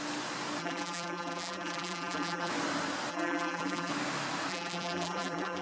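A steady motor-like hum: one constant low tone over an even hiss, with a few faint ticks about one and a half seconds in.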